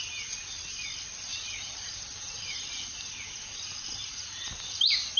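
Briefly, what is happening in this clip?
Steady high-pitched insect trill, like a cricket's, with a bird calling several times in short runs of quick, sharp repeated notes.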